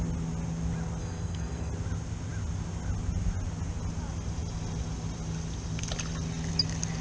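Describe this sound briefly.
A small panfish splashing at the surface as it is reeled in and lifted out of the pond.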